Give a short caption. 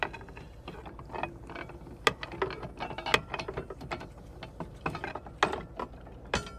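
Anchor windlass hauling in steel anchor chain, the links clanking and clicking irregularly over the bow roller and into the windlass, over a steady low hum.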